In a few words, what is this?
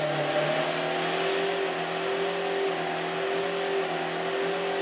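diesel engine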